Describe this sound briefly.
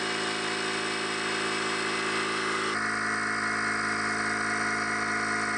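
Parkside 20V cordless tyre compressor running steadily under load, pumping up a quad tyre as the pressure climbs.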